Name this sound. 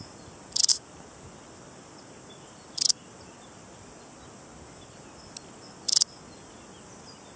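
bush-cricket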